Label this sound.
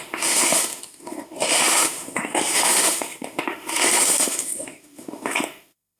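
food mixing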